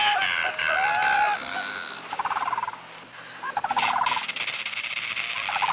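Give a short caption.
Chickens calling.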